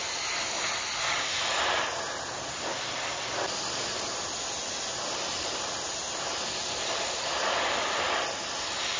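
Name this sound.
spray paint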